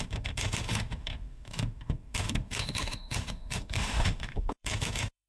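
Manual typewriter typing: a quick, uneven run of key strikes and typebar clacks, with a faint high ring about two and a half seconds in. The typing stops abruptly near the end.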